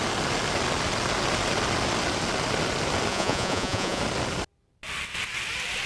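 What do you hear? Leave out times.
Heavy rain pouring down, a steady hiss.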